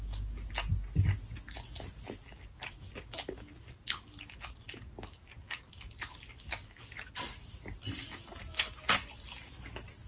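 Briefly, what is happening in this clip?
A person chewing soft food with the mouth closed, heard close up: faint, wet mouth clicks and smacks at an irregular pace.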